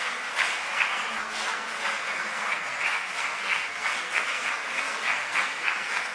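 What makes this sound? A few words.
audience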